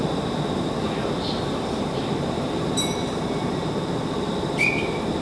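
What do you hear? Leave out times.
Kintetsu 1000 series three-car electric train departing.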